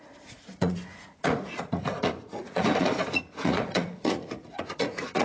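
Steel window channel guide knocking, scraping and rattling against the sheet-metal inner panel of a pickup door as it is worked into the door, a dense run of irregular clanks starting about half a second in.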